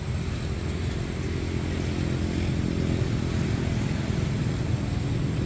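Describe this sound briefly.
Low, steady rumble of motor traffic on a nearby road.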